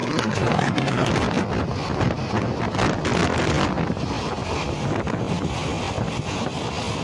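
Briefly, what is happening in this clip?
Passenger train running at speed, heard from an open door or window: a steady rumble of wheels on rails, broken by frequent short clatters, with wind buffeting the microphone.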